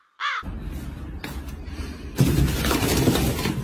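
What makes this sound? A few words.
cat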